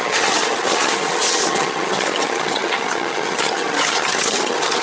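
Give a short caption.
Packing material being pulled from a cardboard shipping box.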